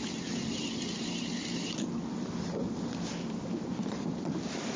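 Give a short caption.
Spinning reel being cranked with a faint steady whirr.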